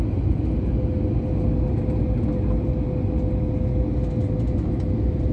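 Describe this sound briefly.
Steady roar of a jet airliner's engines and airflow heard from inside the passenger cabin as it descends on approach.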